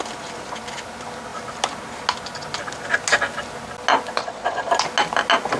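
Small, clicky handling sounds of a hard plastic battery pack casing being cut open: scattered clicks and scrapes, sparse at first, then coming thick and fast in the last two seconds, with one sharp click near the end.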